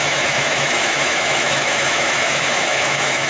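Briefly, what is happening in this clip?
Heat gun blowing hot air steadily, its fan running with a faint motor hum, while it shrinks heat shrink tubing onto a battery plug.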